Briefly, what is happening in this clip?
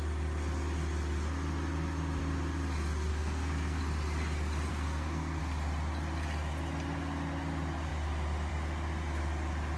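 Kobelco SK135SR excavator's diesel engine running steadily under load, its note shifting in steps as the hydraulics work the arm and bucket through broken concrete.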